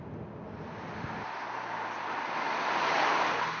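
Opel Meriva on the move: a low drone for the first second and a half, then a rushing tyre-and-wind noise that swells and peaks near the end.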